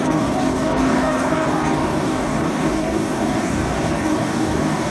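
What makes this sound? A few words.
machinery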